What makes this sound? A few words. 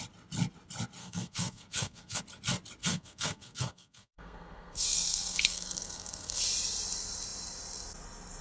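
frying food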